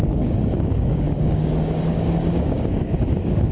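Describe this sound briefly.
1995 BMW 318i four-cylinder engine accelerating hard.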